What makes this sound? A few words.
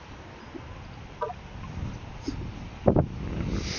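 outdoor ambience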